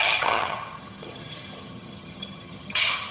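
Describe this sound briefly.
Hammer blows on the metal of a centrifugal pump's power frame assembly.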